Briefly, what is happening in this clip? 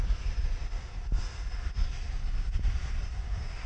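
Aircraft on approach to land.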